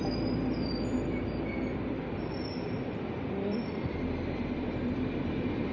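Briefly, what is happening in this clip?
PKP Intercity passenger coaches rolling past along the platform: a steady rumble of wheels on rail, with short, faint, high wheel squeals on and off.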